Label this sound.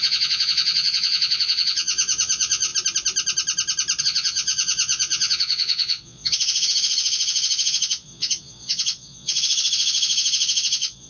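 shrike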